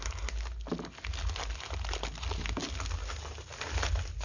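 Plastic courier mailer bag crinkling and rustling as it is opened and handled, with short tearing sounds.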